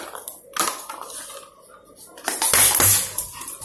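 Scattered clicks and knocks from a Labrador puppy playing on a hard floor close to the microphone, with a louder cluster of knocks about three seconds in.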